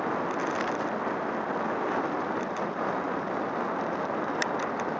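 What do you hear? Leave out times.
Steady rush of wind over the microphone of a camera on a bicycle at speed on a downhill road, with road noise mixed in.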